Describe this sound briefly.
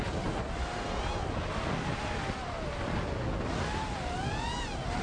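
FPV racing quadcopter's motors whining.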